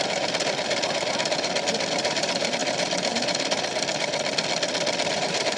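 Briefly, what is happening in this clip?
Toy washing machine's small electric motor running steadily while a rock tumbles and rattles in its plastic drum.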